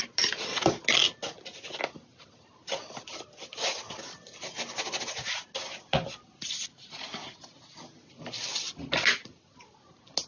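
Hands rolling and shaping bread dough on a floured wooden board, in short rubbing and brushing strokes with gaps between them. Near the end come a few sharp snips of kitchen scissors cutting slashes into the top of the loaf.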